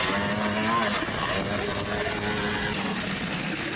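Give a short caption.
Quad-bike (ATV) engines running steadily.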